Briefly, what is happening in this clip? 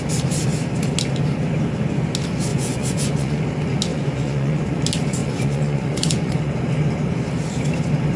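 A steady low hum throughout.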